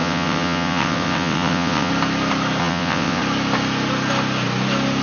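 A machine's steady low hum, shifting in pitch a couple of times, with scattered light clicks over it.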